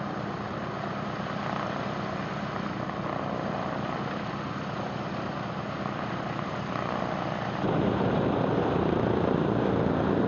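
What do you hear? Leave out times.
Douglas DC-3's two radial piston engines running on the ground with propellers turning, a steady, loud throb.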